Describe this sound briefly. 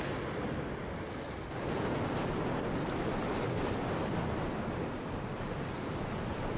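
Sea surf washing steadily against shore rocks.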